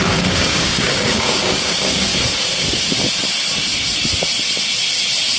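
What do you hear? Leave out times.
Outdoor ambience: a steady high hiss throughout.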